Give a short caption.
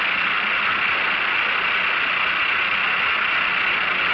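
DJI F550 hexacopter's electric motors and propellers running steadily in flight, heard from a camera mounted on the craft as a loud, even buzzing hiss that does not change.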